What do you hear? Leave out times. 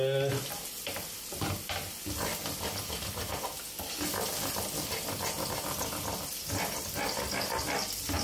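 Egg, onion and tomato sizzling as they fry in a non-stick grill pan, while a wooden spatula stirs and scrapes through them in many short strokes.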